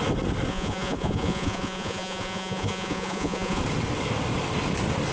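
Strong hurricane wind blowing steadily, with an unsteady low rumble as it buffets the microphone.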